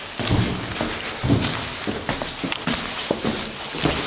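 Footsteps on a staircase, irregular steps about once or twice a second.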